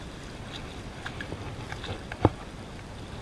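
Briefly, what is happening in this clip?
Small waves washing and lapping against breakwall rocks, with a few light clicks and knocks.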